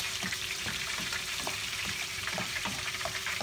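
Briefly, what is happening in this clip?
Diced green capsicum, onion and garlic sizzling in oil in a nonstick pan while a spatula stirs them, with frequent small crackles and scrapes over a steady hiss.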